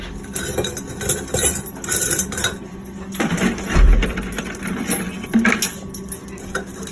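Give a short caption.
Scraps of copper clinking and clattering against each other and the crucible as they are loaded into it by hand, in irregular bunches of knocks.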